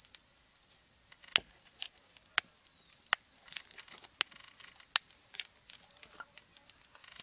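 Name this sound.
mortar and pestle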